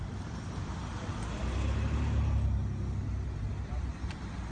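Cars driving slowly past close by on a highway, engine and tyre rumble swelling as one vehicle passes about halfway through, then easing off.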